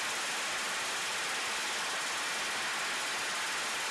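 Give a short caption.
Pneumatic rivet gun hammering continuously against a hot rivet in a steam locomotive boiler sheet, forming the rivet head.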